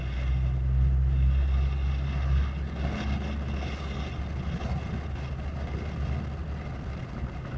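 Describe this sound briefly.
Toyota Land Cruiser HZJ78 troopy driving on a rough dirt road.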